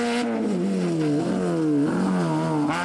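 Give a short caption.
Rally car engine at high revs on a tarmac stage.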